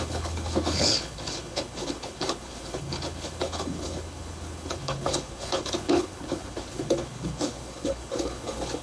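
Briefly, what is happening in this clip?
Hard plastic parts of a Shark Vertex vacuum's clear dust bin being handled.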